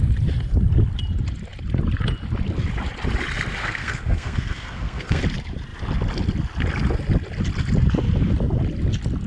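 Wind buffeting the microphone in gusts, with water splashing and slapping against the hull of an inflatable boat as it is rowed into the wind.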